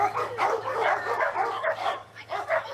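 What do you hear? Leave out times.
Dogs barking and yipping without a break, the calls crowding one another.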